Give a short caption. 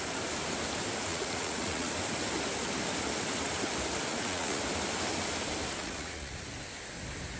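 A fast, muddy river rushing over rock rapids: a steady noise of churning water.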